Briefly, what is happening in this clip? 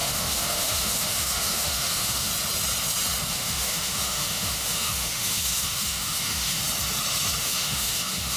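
Ignited pressurised hydrocarbon release from a pipe burning as a jet fire: a loud, steady rushing noise.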